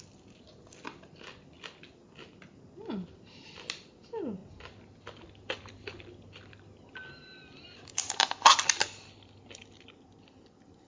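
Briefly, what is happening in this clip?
A person biting into and chewing crispy batter-fried fish close to the microphone: scattered crisp crunches.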